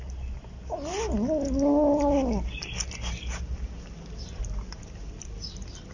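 A cat gives one drawn-out, wavering call nearly two seconds long, about half a second in, falling in pitch at the end. After it come faint small clicks and rustles of a kitten eating wet food out of a plastic bag.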